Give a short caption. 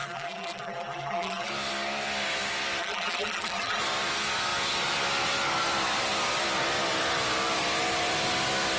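Two-wheel-drive pulling truck's racing engine at full throttle, dragging the weight sled. Its pitch wavers and climbs through the run.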